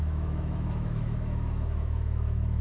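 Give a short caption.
Toyota GR Supra's engine idling steadily just after being started, a low even engine note.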